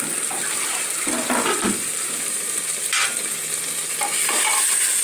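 Mutton curry sizzling in an aluminium pressure cooker while a metal ladle stirs and scrapes through it, with one sharp clink of the ladle on the pot a little after three seconds in.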